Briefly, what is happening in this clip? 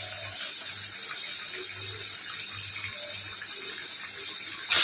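Chicken curry simmering in an iron kadai on the stove: a steady hiss with scattered crackles and bubbling.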